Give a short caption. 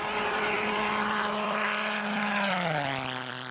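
Pulse jet engine of a radio-controlled delta-wing model running flat out through low-level passes, a strong pitched drone.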